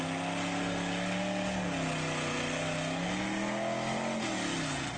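Lifted mud truck's engine revving hard under load as the truck churns through deep mud, its pitch rising and falling several times.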